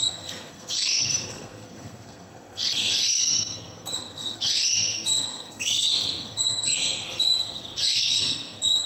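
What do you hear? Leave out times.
Canaries calling.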